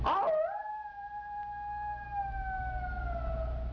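A single long howl: it rises sharply at the start, then holds and slowly sinks in pitch as it fades, over a low hum.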